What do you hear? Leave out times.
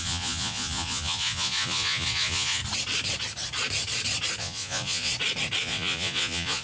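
Pearl oyster shell scrubbed rapidly back and forth on a coarse abrasive strip, grinding down its rough outer surface: a gritty scraping with many fast strokes.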